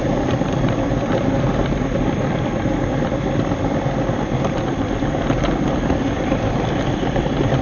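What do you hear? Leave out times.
HO scale model train running along the layout's track, carrying the camera: a steady rolling rumble with a faint, even motor hum.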